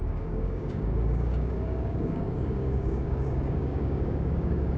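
Bus engine running, heard from inside the passenger cabin: a steady low drone with road and body noise, growing a little louder about a second in.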